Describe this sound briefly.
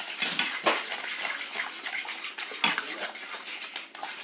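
Metal utensil stirring batter in a pot, scraping and clinking irregularly against the pot's sides and bottom.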